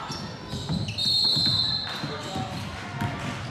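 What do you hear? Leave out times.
Sounds of a basketball game in a gymnasium hall: a basketball bouncing on the hardwood court, players' and spectators' voices, and brief high-pitched squeals.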